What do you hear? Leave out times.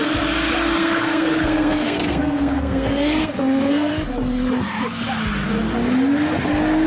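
Nissan 240SX's RB20DET turbo straight-six held at high revs while drifting.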